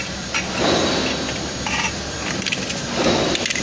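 Thin steel strip and a metal pipe knocking and scraping on a concrete floor: a few sharp metallic clicks, most of them in the second half, and some scuffs over steady workshop background noise.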